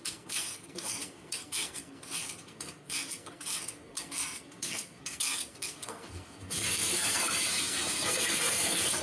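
Vegetable peeler scraping the skin off a carrot in short quick strokes, about two to three a second. About six and a half seconds in, a kitchen tap runs for a couple of seconds, then shuts off.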